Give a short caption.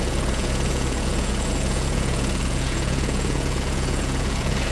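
Helicopter running steadily on the landing pad, heard close: a fast rotor chop under a constant engine hum, with no change in level.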